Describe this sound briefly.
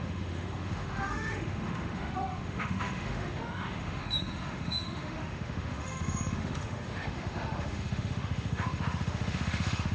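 Street traffic with a small motorcycle engine running close by.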